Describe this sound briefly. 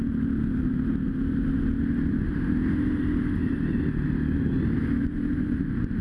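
Off-road motorcycle engine running steadily as the bike is ridden along a dirt trail.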